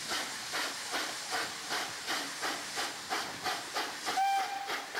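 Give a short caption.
Steam locomotive working a train.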